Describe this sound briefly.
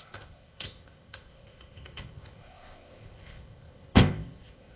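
Hydraulic bottle jack mounted upside down, pumped by hand with its lever handle.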